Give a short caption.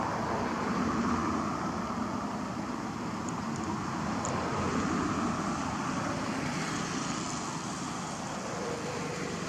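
Road traffic noise: vehicles passing, the sound swelling and fading several times.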